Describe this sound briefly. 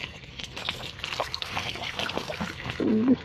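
Water splashing and trickling as a hand scoop net is swept through shallow pond water and lifted out, water draining through the mesh.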